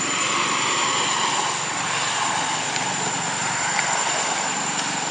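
Steady outdoor background noise: a distant engine-like drone with a thin, constant high whine above it.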